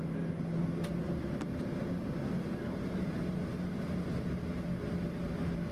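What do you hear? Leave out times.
Cabin noise of a Boeing 737-800 taxiing: the steady hum and drone of its CFM56-7 engines with a low rumble beneath.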